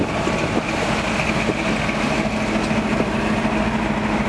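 Classic car engine idling, a steady, even drone.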